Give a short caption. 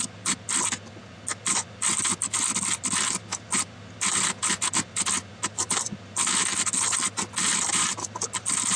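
Mechanical keyboard typing, sped up into a dense, scratchy run of rapid key clicks that breaks off briefly a few times.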